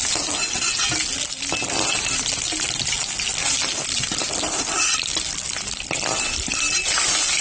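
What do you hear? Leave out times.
Fish pieces sizzling in hot mustard oil in an aluminium kadai, with a metal spatula clinking and scraping against the pan as the fried pieces are lifted out.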